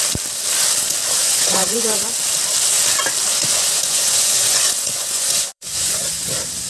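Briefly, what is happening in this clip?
Onions, ground masala paste and ginger paste sizzling in hot oil in a metal kadai, while a steel spatula stirs and scrapes against the pan in irregular strokes.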